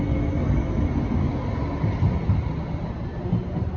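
MTR Light Rail Phase III car pulling away from the stop and running past close by, its wheels rumbling on the track. It grows a little quieter near the end as it moves off.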